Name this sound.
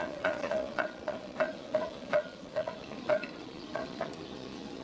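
forging hammer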